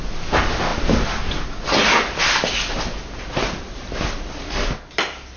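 Rustling, shuffling and light knocks of someone moving about and handling things in a small room, loudest about one and a half seconds in, then a few sharp clicks near the end.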